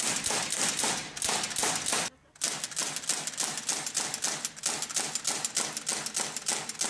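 Replica MP5 air gun firing in rapid strings of sharp cracks, about seven a second, with one short pause about two seconds in.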